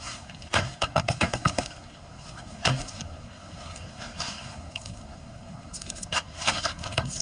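Hands pressing and squeezing slime, making sharp clicking pops as air is squeezed out. The pops come in a quick cluster about half a second in, one loud pop about two and a half seconds in, and a few more around six and a half seconds in.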